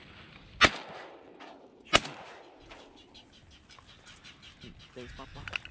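Two shotgun shots about a second and a half apart, the first about a second in, each followed by a short echo.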